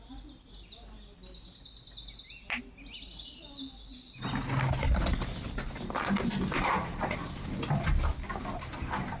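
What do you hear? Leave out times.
Small birds chirping in fast, high trills.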